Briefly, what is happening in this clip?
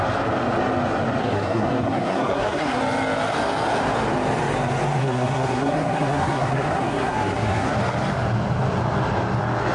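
A field of IMCA Modified dirt-track race cars with V8 engines running at racing speed, the engines of several cars overlapping.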